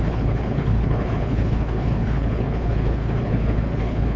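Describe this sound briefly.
Cabin noise inside a moving Metronit articulated bus: a steady drivetrain hum with road and rattle noise.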